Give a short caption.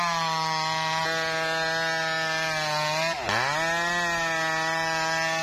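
Petrol chainsaw running at high revs while cutting through a coconut palm trunk.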